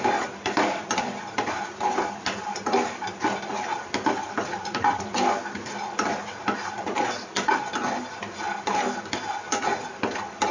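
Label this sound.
spatula stirring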